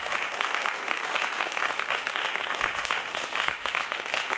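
Audience applauding steadily: a dense mass of clapping, with single claps standing out more near the end.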